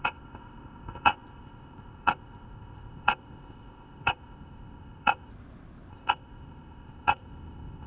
Malmö, Sweden - Red light signal
A classical sound of red light signal for pedestrians, in Sweden.
17 April 2019